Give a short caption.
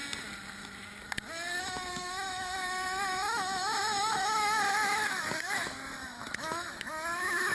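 Hobao Hyper 7 nitro RC buggy's .21 two-stroke glow engine, heard close from a camera on the car, revving up in about five throttle bursts and dropping back to idle between them.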